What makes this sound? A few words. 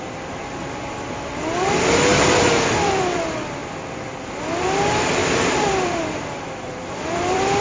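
car engine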